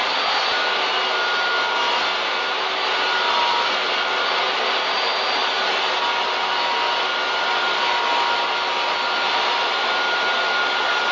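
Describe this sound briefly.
Table saw running steadily while a wooden panel is ripped through it, a constant motor whine and rush that barely changes.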